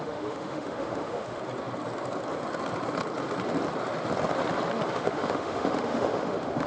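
O gauge model steam locomotive hauling a train of Pullman coaches, running along the track with a steady rolling rumble from its wheels on the rails. The sound grows a little louder about halfway through as the train passes close.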